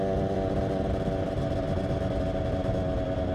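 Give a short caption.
Motorcycle engine heard from on board, running with a steady droning note at highway cruising speed.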